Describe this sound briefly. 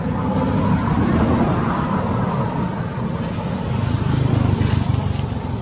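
A motor vehicle passing by.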